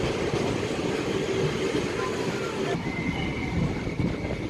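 Passenger train coach rolling slowly into a station, heard from its open door: a steady rumble of wheels on rail with irregular knocks. From about three seconds in, a thin, high wheel squeal runs under it as the train slows.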